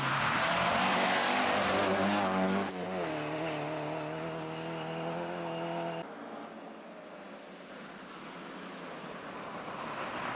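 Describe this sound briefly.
Rally cars on a snowy gravel stage driven flat out past the roadside, one after another. Each engine note swells as the car approaches and steps in pitch with the revs. Three separate passes, the first two cut off suddenly.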